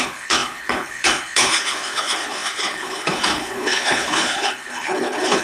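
Metal spoon stirring milk in a stainless steel saucepan: sharp clinks against the side of the pan, about three a second for the first second and a half, then a steadier scraping of the spoon around the pan.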